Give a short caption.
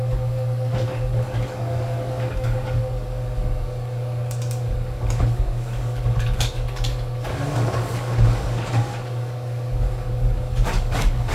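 Computer keyboard typing, irregular clicks of keystrokes in loose runs, over a steady low electrical hum.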